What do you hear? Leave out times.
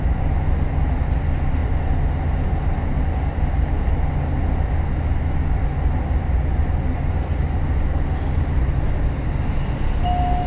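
Steady running noise inside an ET122 diesel railcar: the Komatsu SA6D140HE-2 diesel engine drones steadily along with the wheels on the rails.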